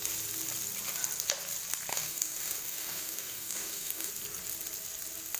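Sliced onions and dried red chillies sizzling steadily in hot oil in a non-stick frying pan, stirred with a wooden spatula at first. A couple of faint clicks sound about one and a half seconds in.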